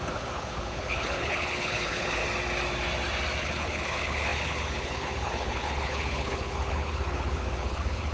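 Steady low rumble of an idling car engine. A brighter hiss rises over it from about a second in and fades out by about halfway.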